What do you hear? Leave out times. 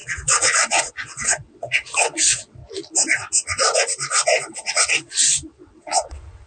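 Fountain pen nib scratching across notebook paper in short, irregular strokes as cursive is written.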